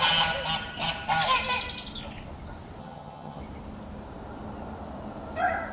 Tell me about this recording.
Farm ambiance in the quiet village of Houx.